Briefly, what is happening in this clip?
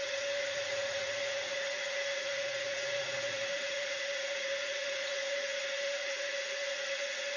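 Electric heat gun switched on with a click: its fan motor runs briefly at a lower pitch.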